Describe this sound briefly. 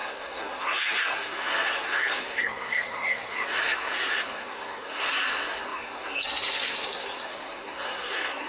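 A mix of wild birds calling and singing: repeated short downslurred whistles, chirps and a run of quick notes.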